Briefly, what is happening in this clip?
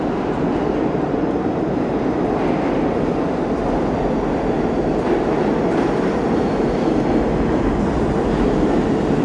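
New York City subway trains, R179 and R46 cars, running through an underground station with a steady loud rumble of steel wheels on rail.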